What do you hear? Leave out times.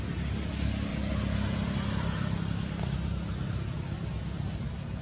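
Steady low rumble with an even hiss over it, unchanging throughout.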